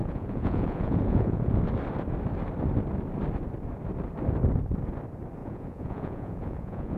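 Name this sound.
wind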